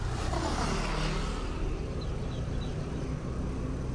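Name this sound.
wind noise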